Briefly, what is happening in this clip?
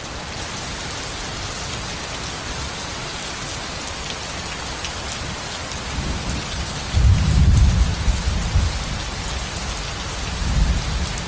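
Steady rain hiss with rolling thunder.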